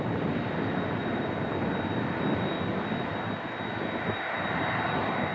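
The twin jet engines of a Boeing 767-200 running with a steady rumble and a thin high whine as the airliner rolls out along the runway after touchdown.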